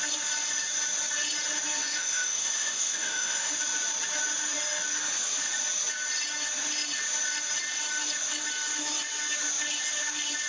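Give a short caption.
Stone CNC router's spindle carving stone under water coolant: a steady high-pitched whine with the grinding hiss of the cut.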